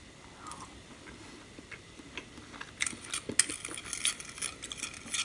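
Metal chopsticks clicking and scraping against a small ceramic dipping bowl while dipping boiled chicken into an oil sauce. A few faint taps at first, then a quick run of light clinks from about two and a half seconds in.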